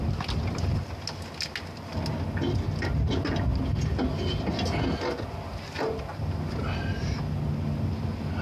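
Light metallic clicks and knocks of parts and tools being handled in a truck's engine bay, over a low steady hum. The clicks stop about two-thirds of the way in, leaving the hum.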